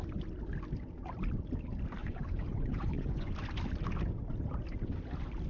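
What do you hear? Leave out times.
Wind buffeting the microphone in a low rumble, with water splashing and slapping irregularly against the hull of a wooden Selway Fisher 50/50 sailing canoe moving under sail.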